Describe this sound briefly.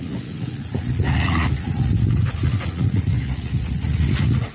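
Thai Ridgeback dog sniffing hard in quick, choppy breaths with its nose pushed into a tree stump, scenting for a snake.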